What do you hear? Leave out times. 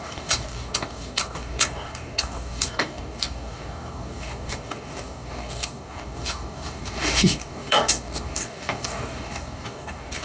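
Eating kimbap and ramyeon: chewing.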